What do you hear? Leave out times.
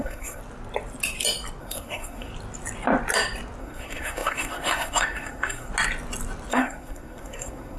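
Metal spoon and fork clinking and scraping on a plate as fried chicken is cut apart, in irregular sharp clicks, with chewing in between.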